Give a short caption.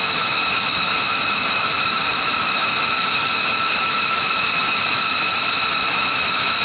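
B-2 Spirit bomber's four General Electric F118 turbofan engines idling.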